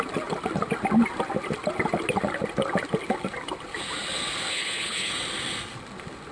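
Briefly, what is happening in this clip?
Scuba diver breathing through a regulator underwater.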